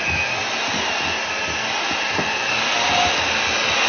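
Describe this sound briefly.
Electric hand mixer running with its beaters whipping icing in a glass bowl.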